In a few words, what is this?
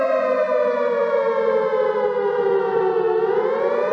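tornado siren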